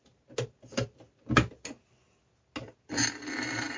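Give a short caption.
Clear plastic globe and lid of a vintage gumball machine being handled and fitted onto its metal base.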